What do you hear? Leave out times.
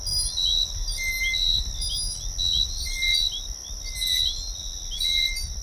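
Night insect ambience.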